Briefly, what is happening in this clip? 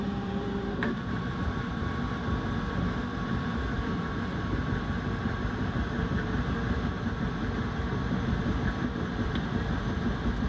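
Large FDM 3D printer running: stepper motors hum and whine as the print head moves along its linear rail, over steady fan noise.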